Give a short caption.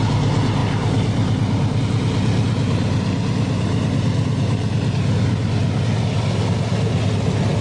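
A consist of five GE diesel-electric locomotives (C44EMi, AC44i and C30-7) working hard as they haul a heavy freight train up a steep grade, a loud steady deep engine drone as they pass.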